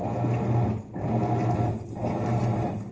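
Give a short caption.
Maytag MVWX655DW1 top-load washing machine agitating in its deep water wash cycle.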